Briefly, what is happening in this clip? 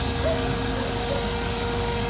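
Steady hydraulic whine from the tractor-driven scissor-lift tipping trailer over the low run of the tractor's engine.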